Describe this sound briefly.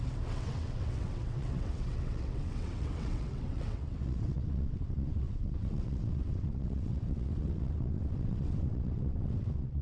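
Wind buffeting the microphone and sea water splashing and rushing along the hull of a small fishing boat under way, over the low drone of its engine.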